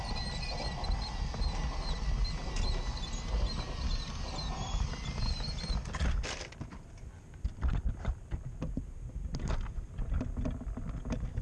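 EZTEC battery-powered toy train locomotive running along its track, a steady motor whir with a faint high whine. The running stops about six seconds in, followed by scattered knocks and clatter.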